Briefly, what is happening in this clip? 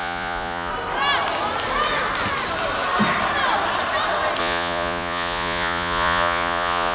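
Voices calling out in a large hall over a taekwondo sparring bout, with scattered thuds of kicks and feet on the mat.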